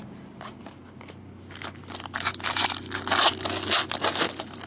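Foil trading-card pack wrappers crinkling as they are crumpled in the hands: a dense crackling that starts about two seconds in and lasts a little over two seconds, after a few light clicks.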